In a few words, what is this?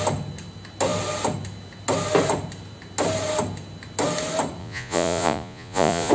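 rubber seal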